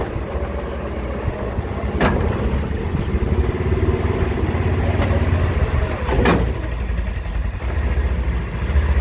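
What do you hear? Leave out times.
2020 Polaris Ranger Crew side-by-side's engine running steadily at low speed as it is eased up onto a trailer, with a few sharp knocks along the way.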